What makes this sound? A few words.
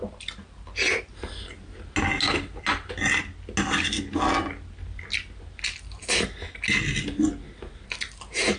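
chewing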